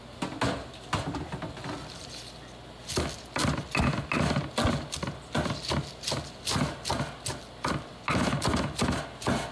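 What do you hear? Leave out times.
Kitchen knife chopping fresh spinach on a wooden cutting board.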